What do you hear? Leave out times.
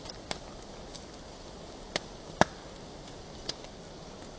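Wood campfire crackling under a hanging camping kettle, sharp pops over a low hiss.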